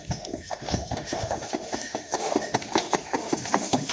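Hooves of a pair of bullocks clip-clopping on a paved road as they walk, pulling a cart loaded with stones: irregular sharp clicks several times a second, getting louder in the second half.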